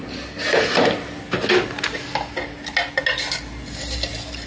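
A handful of irregular metal clinks and taps: utensils knocking against a stainless steel mixing bowl.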